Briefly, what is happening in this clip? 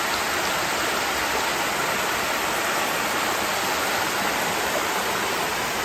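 Shallow river water rushing steadily over a broad bed of smooth bedrock: a natural water slide, heard as an even, unbroken rush.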